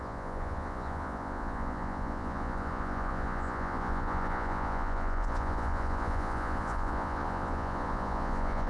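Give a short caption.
Class 185 Siemens Desiro diesel multiple unit running in slowly and drawing to a stop at a platform: a steady diesel engine and wheel rumble.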